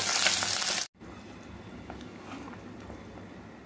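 Catla (bhakura) fish pieces sizzling in hot oil in a kadai, a dense hiss that cuts off abruptly about a second in. After that only a faint low background with a few small ticks remains.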